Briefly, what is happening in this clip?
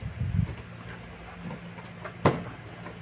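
Hands opening a small cardboard box: scattered rustles and light clicks.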